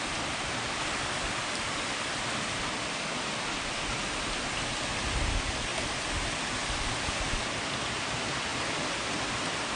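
Heavy rain pouring down steadily, an even hiss, with a couple of brief low bumps about halfway through.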